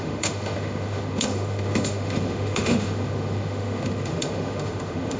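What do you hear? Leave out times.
Scattered light taps and clinks of utensils on plates and dishes while food is plated, over a steady low hum.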